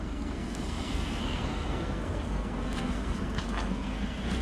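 A car engine running close by, mixed with wind buffeting the microphone.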